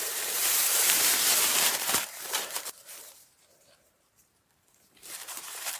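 Rustling, crinkling noise for about the first three seconds, then quiet, then a shorter second rustle near the end.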